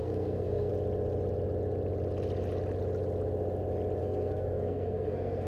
Breskens, Nederlands - Ferry leaving the harbour
On the Breskens harbour, a ferry is leaving. Princess Maxima boat is crossing the river and going to Vlissingen.